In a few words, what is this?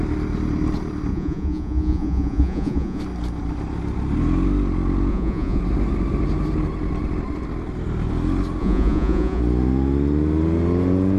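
motorcycle engine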